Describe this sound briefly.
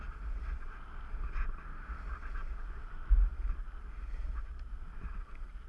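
Skis sliding and scraping over packed snow on a downhill run, with short louder scrapes now and then, under a steady low rumble of wind on the camera's microphone.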